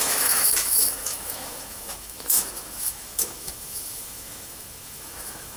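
Sheer curtain fabric rustling as it is handled and pushed aside, then one sharp click a little over two seconds in and a few lighter taps, followed by quiet room tone.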